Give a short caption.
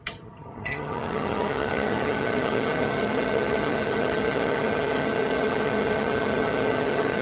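HP 3585B spectrum analyzer switched on.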